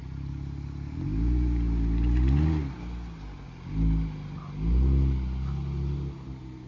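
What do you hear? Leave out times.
Jeep Wrangler engine revving in several short bursts, its pitch rising and falling, as it crawls over a rough dirt track.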